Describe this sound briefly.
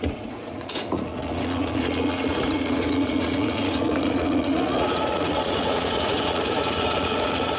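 Breville stand mixer running with a wire whisk, whipping mashed potatoes.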